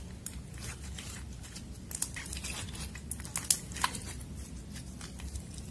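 Glossy slime being kneaded, squeezed and stretched by hand as eyeshadow is mixed in, giving a run of short, sticky clicks and pops. They come thickest and loudest around the middle, with the sharpest pop about three and a half seconds in.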